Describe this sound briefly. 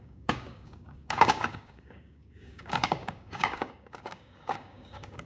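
Irregular plastic clicks and knocks as the orange top cover of a Stihl MS180 chainsaw is fitted back on and the saw is handled, with two short rustling noises.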